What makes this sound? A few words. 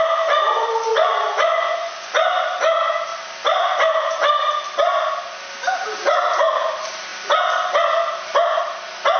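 dog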